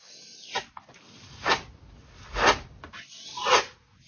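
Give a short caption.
A plastic spatula spreading thick ready-mixed filler (spackle) across a canvas.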